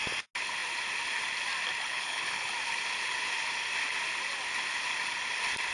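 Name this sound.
river rapids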